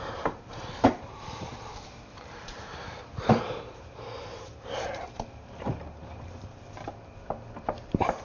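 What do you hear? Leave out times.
Scattered light clicks and knocks with some rubbing as metal parts of a motorcycle's rear wheel assembly are handled and fitted by hand.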